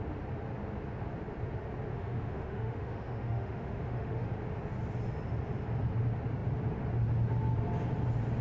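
MTR M-train electric multiple unit rolling into a subway station behind platform screen doors and slowing to a stop. Its steady low running hum grows louder near the end, and a couple of short high tones sound in the last two seconds.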